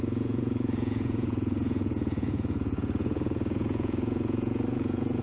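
AJP PR7 adventure motorcycle's single-cylinder engine running steadily under way on a dirt track, its rapid firing pulses holding an even pace.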